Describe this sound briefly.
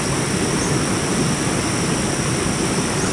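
Jungle ambience recording: a steady, high insect chirring over the even rush of small water rapids, with faint brief chirps now and then.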